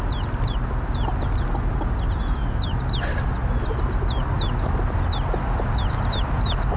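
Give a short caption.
Baby chicks peeping.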